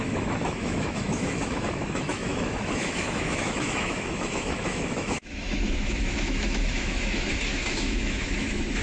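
Passenger train running at speed, heard from the coach window: a steady rush of wheel, track and wind noise. About five and a half seconds in the sound cuts out for an instant and comes back with a heavier low rumble.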